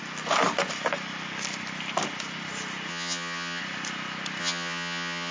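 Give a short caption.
Handling noise.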